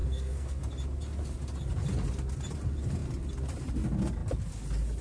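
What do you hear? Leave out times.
Jeep Wrangler's engine running under load as it crawls off-road along a rough track, heard from inside the cab, the rumble swelling and easing with the throttle. Occasional knocks and jolts from the body over the rough ground.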